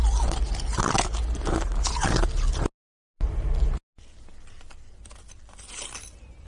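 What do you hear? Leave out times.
Hard ice being bitten and chewed: a dense run of sharp crunches.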